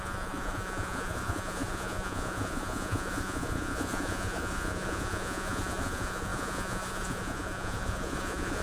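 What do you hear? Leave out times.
KTM Freeride 350 single-cylinder four-stroke trail bike engine running under way.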